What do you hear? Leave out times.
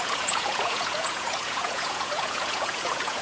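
Steady, low hiss of background noise, like faint running water, with scattered faint ticks.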